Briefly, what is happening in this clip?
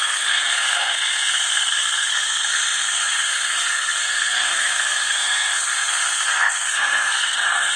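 Demolition derby pickup trucks' engines running hard across the arena, a steady harsh high-pitched din.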